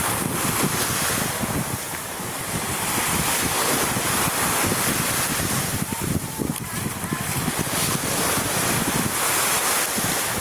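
Wind buffeting the microphone, a steady noise with a gusty flutter in the low end, over the wash of the sea.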